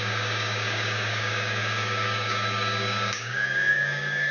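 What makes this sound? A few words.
kitchen machine motor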